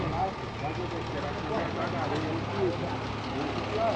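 Dump truck's diesel engine running steadily, with its bed raised to tip a load of soil, and faint voices in the background.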